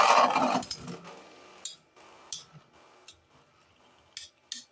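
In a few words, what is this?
spinning top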